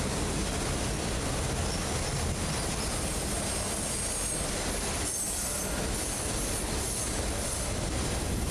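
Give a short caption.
Union Pacific mixed freight train's cars rolling past at close range.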